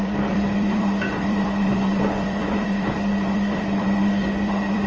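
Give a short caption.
Beko WKB 61022 front-loading washing machine in its wash phase: the drum motor runs with a steady hum while the laundry and water slosh and tumble in the drum.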